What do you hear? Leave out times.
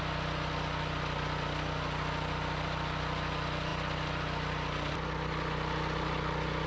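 Motor-driven meat grinder running steadily as meat is fed through it, its motor giving a constant low hum.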